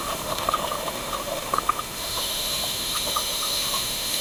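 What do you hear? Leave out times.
A scuba diver breathing through a regulator: a hissing inhale alternating with a gurgling rush of exhaled bubbles, about six slow breaths.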